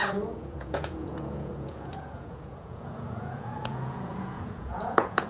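A cordless electric screwdriver whirs briefly right at the start as it drives out a screw on the juicer's motor frame. Scattered clicks and clinks of the loosened metal motor parts being handled follow, with two sharp clicks near the end.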